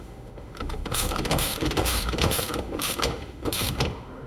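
Rhythmic metallic clicking from the rebuilt sidewind gearbox of a Bulldog square trailer jack as it is worked, about three clicks a second for roughly three seconds.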